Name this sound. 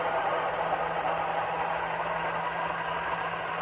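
immersion blender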